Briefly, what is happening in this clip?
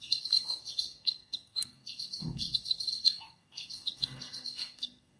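Canary hen calling to the male, a breeding-condition solicitation call. Repeated chirps, each a quick downward-sweeping note, mixed with held high trills.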